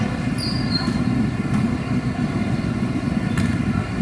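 Basketball gym ambience during a free throw setup: a steady low rumble, with a brief high squeak about half a second in and a few faint knocks.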